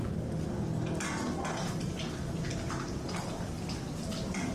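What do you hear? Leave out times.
A cooking utensil stirring and scraping in a pan on the stove, with irregular clinks and scrapes against the metal over a light sizzle of frying food.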